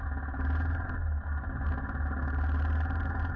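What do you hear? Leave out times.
Royal Enfield Himalayan's 411 cc single-cylinder engine running as the motorcycle rides a rough dirt track, with occasional sharp knocks.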